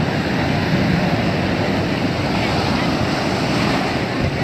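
Muddy floodwater of a creek running high and fast over its banks, a steady rush of moving water, with wind on the microphone.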